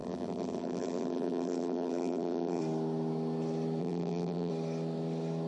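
Outboard motor of a passing motorboat running with a steady drone that holds the same pitch throughout.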